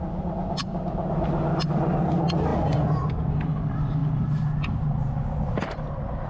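An engine running steadily at a constant idle, with a few sharp clicks over it.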